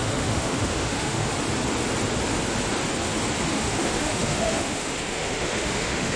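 A small river's water rushing steadily.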